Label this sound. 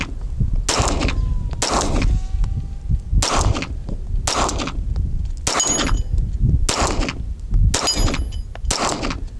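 pistol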